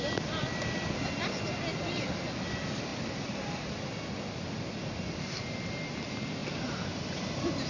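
Steady rumble of ocean surf breaking on a beach, with a brief bit of speech right at the start.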